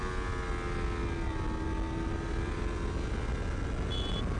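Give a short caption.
Kawasaki Ninja 300's parallel-twin engine running at a steady cruise.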